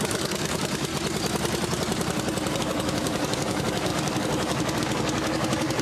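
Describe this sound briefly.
Orsi Argo hot-bulb tractor's single-cylinder two-stroke engine running hard at full throttle, its exhaust firing a loud, rapid, evenly spaced stream of sharp beats.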